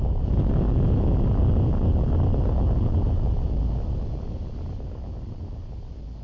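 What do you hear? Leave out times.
Loud, deep rumbling noise like wind or surf, in four swells that each start suddenly and slowly fade away.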